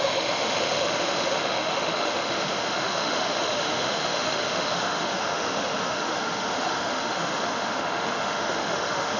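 Handheld propane torch flame hissing steadily as it burns clogged carbon and old oil out of a two-stroke string trimmer's muffler and spark arrester screen.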